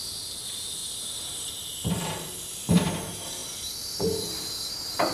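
Pittsburgh hydraulic engine hoist being let down, its release valve open and giving a steady high hiss as the boom lowers a heavy lathe apron. Four short knocks come about two, three, four and five seconds in as the load shifts.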